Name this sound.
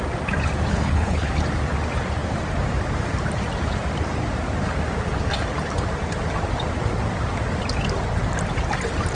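waterfall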